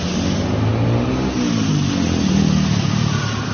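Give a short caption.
Automatic car wash running: a steady hiss of spraying water over a low rumble from the spinning roller brushes, the hiss dipping briefly a few times.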